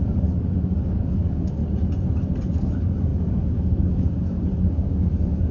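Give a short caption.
Airbus A350-900 taxiing, heard from inside the cabin: a steady low rumble from the engines at taxi power and the wheels rolling on the taxiway.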